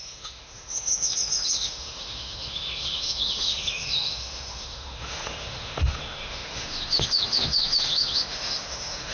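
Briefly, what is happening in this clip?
Songbirds singing.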